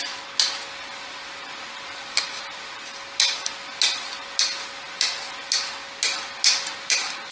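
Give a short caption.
Hardened steel round burnisher stroked along the edge of a tool-steel card scraper clamped in a vise, each pass a short sharp scraping click.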